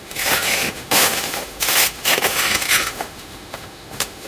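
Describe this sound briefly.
Hand work with hard objects.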